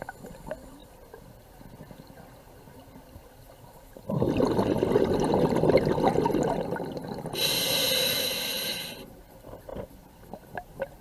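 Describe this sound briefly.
Scuba diver breathing through a regulator underwater: three long bubbling exhalations, with short hissing inhalations through the regulator between them.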